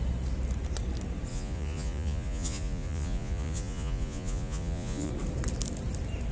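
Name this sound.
outdoor ambience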